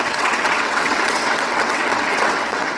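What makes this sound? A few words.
audience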